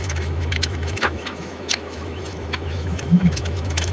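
A few faint, scattered clicks and small metallic ticks as M5 machine screws are hand-driven with a Phillips screwdriver into a plastic grille marquee, over a low steady hum.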